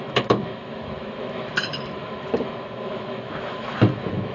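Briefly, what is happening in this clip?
Scattered clicks and knocks of hand work on a Suzuki Carry's inner door trim and door handle, over a steady droning hum.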